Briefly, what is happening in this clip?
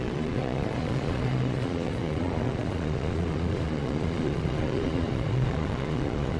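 Container freight train wagons rolling past at close range.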